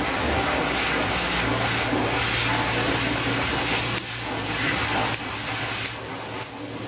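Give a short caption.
Steady, loud hiss of rushing air, with scattered sharp clicks and knocks.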